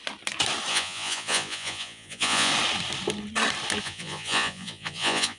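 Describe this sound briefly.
Wood fire crackling in a metal brazier: irregular sharp pops and snaps over a steady hiss of the flames.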